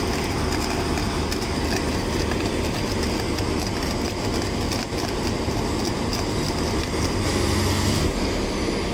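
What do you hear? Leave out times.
Holland mobile flash butt welding head during the flashing stage: the rail ends arcing and spitting sparks, heard as a loud, continuous dense crackle over the steady drone of the welding machinery.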